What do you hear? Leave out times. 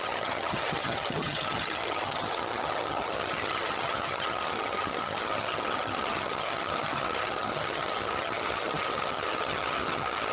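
Fast-flowing floodwater of a swollen creek rushing steadily past.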